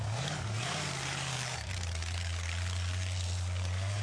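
Lifted four-wheel-drive mud truck's engine revving up and down as it pushes through deep snow, then running at a steady drone after about two seconds. A rushing hiss of the tyres churning snow comes with the revving.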